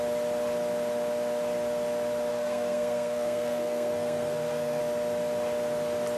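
Steady electrical hum made of several fixed tones, with a couple of faint light clicks near the end as small spring parts are handled.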